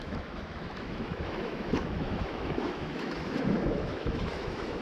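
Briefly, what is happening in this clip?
Rushing, churning river water of a class I–II rapid around an inflatable kayak, mixed with wind noise on the action-camera microphone.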